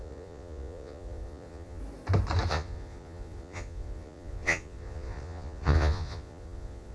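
Scissors snipping through a mink's front toe joints: a quick cluster of sharp clicks, two single snips, then another cluster near the end, over a faint low hum.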